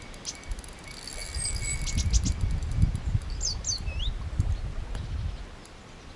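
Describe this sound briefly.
Small birds chirping outdoors.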